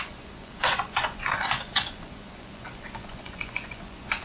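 Computer keyboard keys clicking irregularly as a command is typed, quickly in the first two seconds and more sparsely after.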